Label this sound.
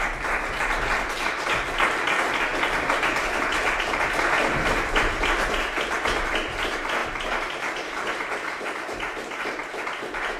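applause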